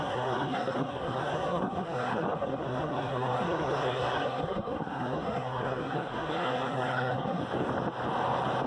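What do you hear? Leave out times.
Farmall diesel tractor engine running steadily at road speed while pulling a square baler, heard from a following car, with road and wind noise.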